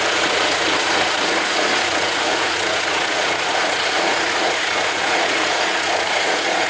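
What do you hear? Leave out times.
EMERSON EM-244 corded electric impact wrench running steadily under load as it drives a scissor jack's screw to raise the car.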